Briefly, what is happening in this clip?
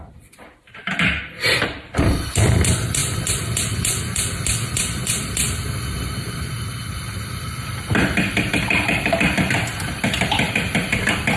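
A few loud knocks against a bowl.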